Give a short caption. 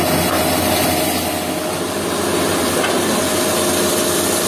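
Hitachi hydraulic excavator's diesel engine running steadily under digging load, with a few sharp knocks from the bucket as it scoops wet sand and gravel.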